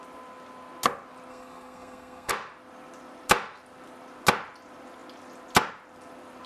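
Meat cleaver chopping through a crisp deep-fried battered chicken breast onto a wooden cutting board: six sharp chops, each a single quick stroke, about a second apart.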